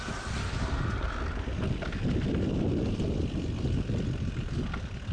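Riding noise from a Niner e-RIP 9 e-mountain bike on a dirt trail: tyres rumbling over the ground and wind rushing past the microphone, with a faint steady whine in the background. The rumble grows heavier about two seconds in.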